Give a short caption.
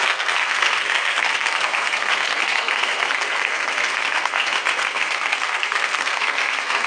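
Audience applauding: many hands clapping at once in a steady, even wash.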